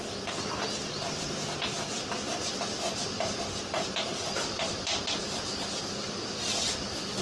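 Chalk writing on a blackboard: a scattered run of sharp taps and short scratches as the letters are written. The loudest tap comes about five seconds in.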